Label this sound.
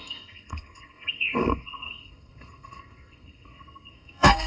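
air rifle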